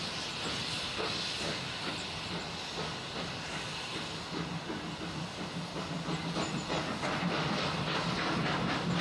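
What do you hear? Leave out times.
Small steam tank locomotive working a passenger train as it approaches.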